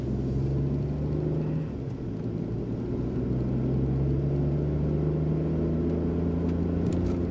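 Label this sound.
car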